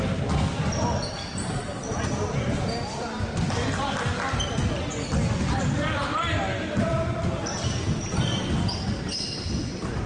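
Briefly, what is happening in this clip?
A basketball game on a hardwood gym floor: the ball bouncing amid players' voices calling out, in a large hall.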